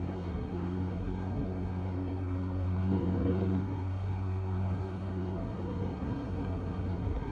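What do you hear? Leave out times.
Honda CR-V's four-cylinder engine heard from inside the cabin, holding one gear with a steady drone.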